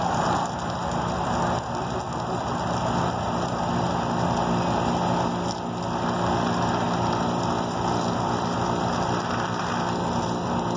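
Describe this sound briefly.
Water spraying steadily from a garden hose nozzle and pattering on grass.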